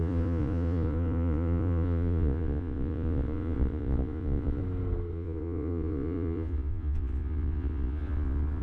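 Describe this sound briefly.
Yamaha snowmobile engine running under way.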